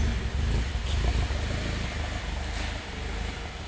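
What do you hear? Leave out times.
Mitsubishi Lancer Evolution X's turbocharged 2.0-litre inline-four idling, heard at the dual tailpipes through a test pipe and cat-back exhaust: a steady low exhaust note from an engine just started and still settling toward an even idle.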